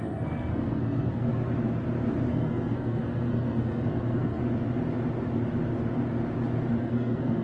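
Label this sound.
elevator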